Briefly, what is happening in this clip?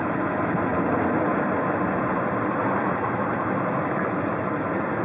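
Chevrolet Silverado pickup's engine idling steadily, heard from inside the cab.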